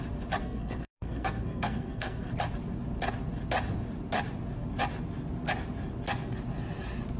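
Knife chopping basil on a cutting board: sharp, evenly spaced strikes at about three a second over a steady low hum.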